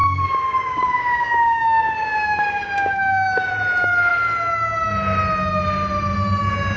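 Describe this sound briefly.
Fire engine siren winding down in one long, slowly falling tone.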